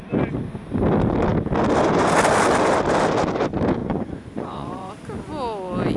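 Wind buffeting the microphone in heavy gusts, loudest through the middle. Near the end a sheep gives a short, quavering bleat.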